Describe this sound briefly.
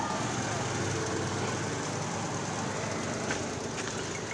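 A motor vehicle's engine running and slowly fading away.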